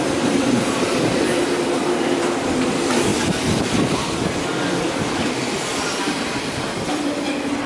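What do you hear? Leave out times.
A 581/583-series sleeper electric train pulling slowly into a station platform. It grows steadily louder.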